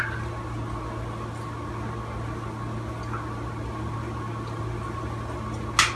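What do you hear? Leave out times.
A steady low hum.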